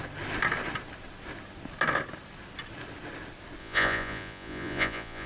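Scattered sharp knocks and clicks on a plastic kayak deck, from handling a caught peacock bass, a fish-measuring board and a landing net. There are four or five knocks, spaced about a second apart, over a low background hum.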